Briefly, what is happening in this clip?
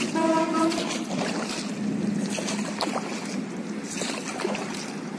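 Water splashing and lapping around a small rowing boat as it is rowed with oars.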